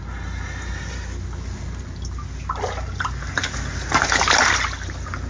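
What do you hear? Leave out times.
Water trickling and dripping in a flooded cave.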